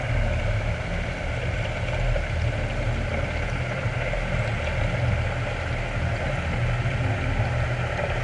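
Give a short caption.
Steady low underwater rumble with a few steady tones above it, heard through a GoPro's waterproof housing submerged in harbour water.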